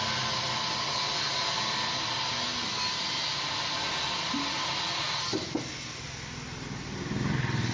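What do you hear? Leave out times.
Slide-hammer dent puller knocking as it pulls a dent out of an auto-rickshaw's rear body panel.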